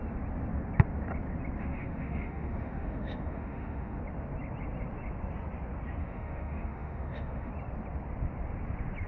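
Two sharp thumps of a football being kicked, about half a second and half a second in, over a steady low rumble of wind on the microphone. Faint bird calls come through.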